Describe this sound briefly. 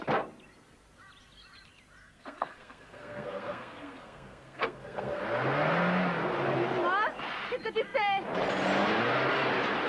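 Camper truck's engine running while its tyres slide and crunch on gravel, the vehicle slipping over a drop.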